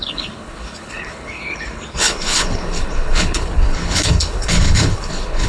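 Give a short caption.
Steel molding strips of a dome frame clicking and clanking as they are handled and bent by hand.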